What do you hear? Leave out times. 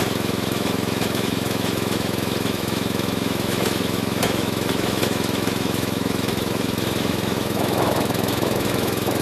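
Riding lawn mower engine running steadily as the mower drives along, heard from a camera bolted to its hood, with a few sharp knocks scattered through.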